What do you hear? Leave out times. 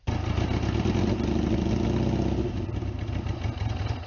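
Suzuki GS550's air-cooled inline-four engine running steadily.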